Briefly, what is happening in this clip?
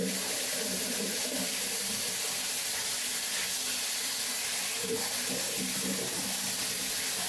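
Water running steadily into a bathroom sink as a cat is washed in it, with a few brief sounds now and then.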